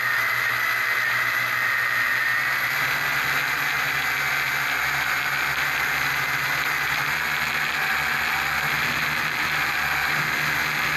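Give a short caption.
V262 quadcopter's four motors and propellers whining steadily at high speed through a climb, as heard from the 808 camera mounted on the quadcopter, with the pitch and loudness wavering a little as the throttle changes.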